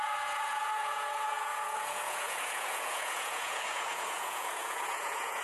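Battery-powered toy train running along plastic track: a steady whir from its small motor and gears with a rattling noise from the wheels and wagons, which grows louder in the middle as the train passes close.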